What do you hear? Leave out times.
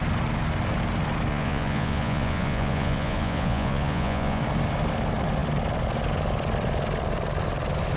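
Airbus H125 (AS350 B3e) single-engine helicopter approaching and coming down to a low hover.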